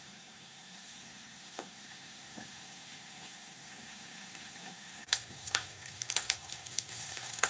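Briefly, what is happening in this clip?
Eggplant slices frying in oil in a stainless steel pan.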